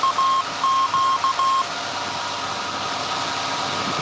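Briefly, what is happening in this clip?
Morse code from SAQ's Alexanderson alternator transmission, keyed from punch tape and heard as a steady high beeping tone switched on and off in dots and dashes.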